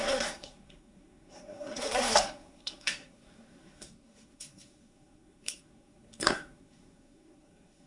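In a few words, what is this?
sewing machine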